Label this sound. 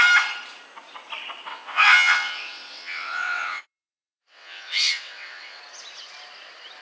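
junglefowl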